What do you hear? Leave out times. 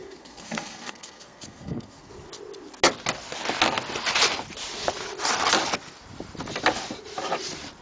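Irregular knocks, taps and rustles from objects being handled and moved, in scattered clusters, with a pigeon cooing in the background.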